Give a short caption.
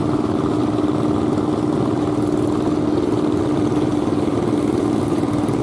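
An engine running steadily at one unchanging pitch, a constant drone over a wash of surf noise.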